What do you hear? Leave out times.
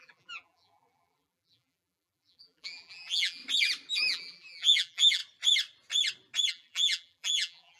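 Rose-ringed parakeets calling.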